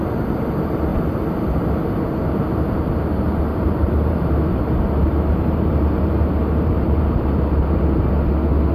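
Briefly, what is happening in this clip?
Steady rushing cockpit noise of a Boeing 737 cruising at high altitude.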